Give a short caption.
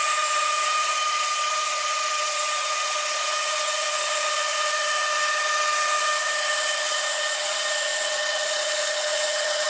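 Dremel rotary tool in a plunge router base running with a steady high whine as its 1/32-inch upcut bit routs a shallow groove for stringing inlay along a wooden table leg.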